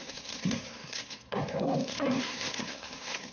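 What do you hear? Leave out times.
Clear plastic shrink wrap crinkling and tearing as it is pulled off a cardboard product box, with a few bumps from the box being handled.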